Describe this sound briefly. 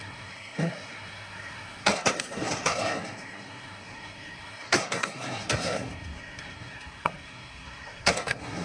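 Motor-driven log splitter running with a steady hum while logs are forced through its steel wedge.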